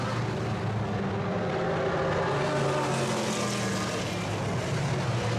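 A pack of 1960s sports racing cars (Shelby Cobras, Jaguar E-types, a Ford GT40) driving past close together, several engines running at once in a steady, loud mix of overlapping engine notes.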